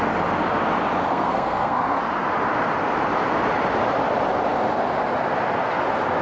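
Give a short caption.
Jet engines of a Boeing 777-200ER airliner at takeoff power during the takeoff roll and climb-out.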